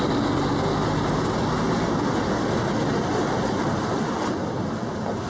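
Heavy diesel tractor-trailer trucks driving slowly on a rough dirt road, a steady mix of engine running and tyre-and-road noise.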